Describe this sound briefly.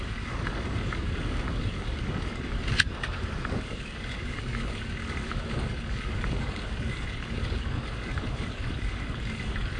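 Wind on the microphone of a moving bicycle, a steady low rumble with road noise underneath.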